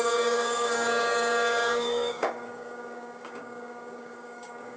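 Table saw running and ripping an ash board to true up its edge, a steady whine. The sound changes about two seconds in, with a single sharp knock just after.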